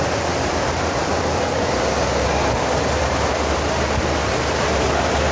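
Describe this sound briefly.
Steady rushing of a large indoor waterfall, the Rain Vortex falling from the centre of a glass dome.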